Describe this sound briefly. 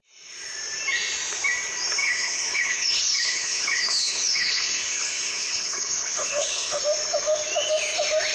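Chorus of birds and insects.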